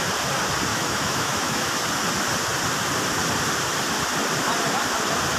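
Steady, even rush of falling water from a waterfall, unbroken throughout.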